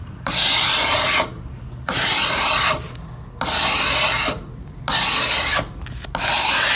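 Hand file scraping across the wood of an old axe handle in five rough strokes, about one every second and a half, each starting with a sharp click as the file bites into the wood.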